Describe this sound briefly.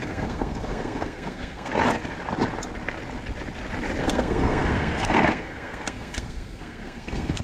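Mountain bike descending a dirt trail: tyres rolling over rough ground, with the chain and frame rattling in sharp clicks and knocks under wind rush on the microphone.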